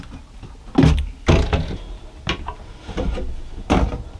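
Wooden cabinet doors in a boat's galley being opened and shut: a series of about four knocks and clunks, the loudest about a second in.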